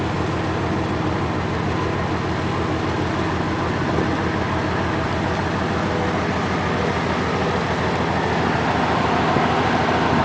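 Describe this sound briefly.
A ship's engine running steadily while the vessel is underway, a fast even pulsing under a steady hiss.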